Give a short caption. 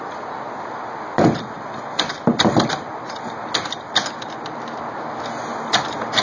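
A horse in its stall knocking against its wooden half-door, with metal clinks mixed in.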